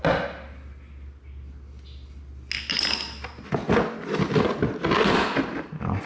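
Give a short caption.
Irregular clicks, knocks and rattles of hand tools and hard plastic as a footrest panel is worked off a Razor Dirt Quad ATV.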